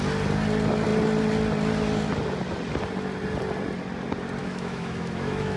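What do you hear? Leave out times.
Vehicle engine running steadily, its pitch rising and falling as it speeds up and slows down over rough ground.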